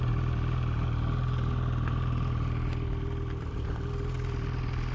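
ATV (four-wheeler) engine running at a steady, unchanging pitch while the machine moves, a loud constant hum that starts abruptly.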